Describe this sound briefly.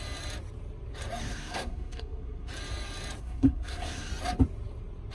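Deposit safe's bill acceptor drawing in banknotes one by one.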